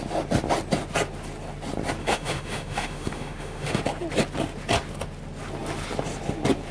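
Scissors cutting through a Nike Air Max 90 sneaker's upper and padded lining: a run of irregular snips and crunches, the sharpest about halfway through.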